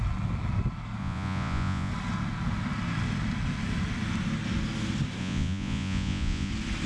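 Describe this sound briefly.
Same tractor engine running steadily under field work.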